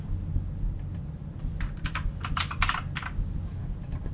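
Computer keyboard keystrokes: a handful of scattered clicks, most of them in a quick run in the middle, over a low steady hum.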